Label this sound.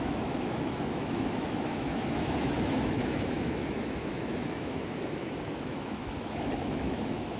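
ocean waves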